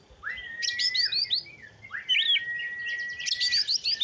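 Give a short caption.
Oriental magpie-robin singing in short varied bursts.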